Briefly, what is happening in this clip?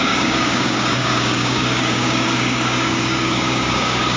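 JCB 3DX backhoe loader's diesel engine running steadily as the machine drives and grades a dirt road with its loader bucket.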